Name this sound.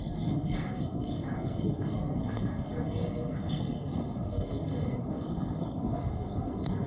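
ambience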